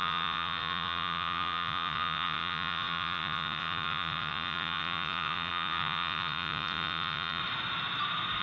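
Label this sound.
room tone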